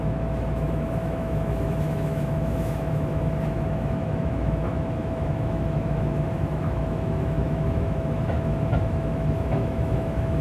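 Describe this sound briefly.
Keisei 3500 series electric commuter train running, heard from inside the car: a steady rumble with a constant whine.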